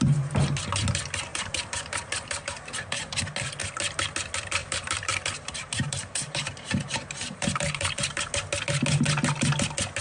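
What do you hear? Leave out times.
Raw eggs being beaten with a wooden spatula in a plastic bowl.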